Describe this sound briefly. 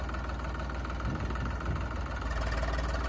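Tractor engine sound running steadily, a recorded engine laid over the toy vehicles.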